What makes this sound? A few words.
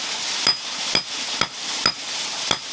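hammer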